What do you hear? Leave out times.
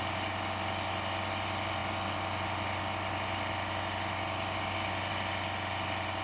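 Large military wrecker's diesel engine idling steadily, a constant low hum.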